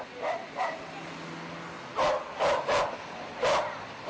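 A dog barking about five times in short, sharp barks, starting about two seconds in and spaced irregularly.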